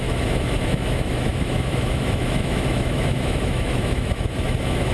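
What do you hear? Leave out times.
Motorized hang glider (weight-shift microlight trike) in cruise: its engine and propeller drone at a steady, unchanging pitch, mixed with wind rushing over the microphone.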